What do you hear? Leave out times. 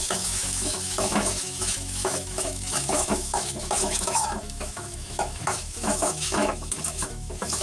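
Metal spatula stirring and scraping spiced mashed-potato filling around a steel kadhai, with frequent irregular clicks and scrapes against the pan over a steady sizzle of hot oil.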